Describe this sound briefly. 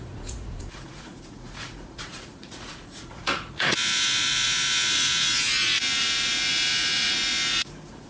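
Barber's scissors snipping hair over a comb in a quick run of sharp snips.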